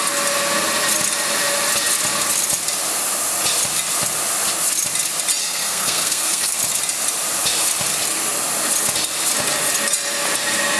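Step feeder running: screws with nuts clattering continuously as the stepped plates lift them and they slide onto the track, with a steady machine hum underneath.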